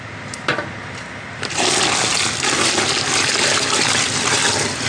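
A small knock, then from about two seconds in a steady pour of coconut milk sweetened with dissolved jaggery, tipped from a steel basin into rice flour.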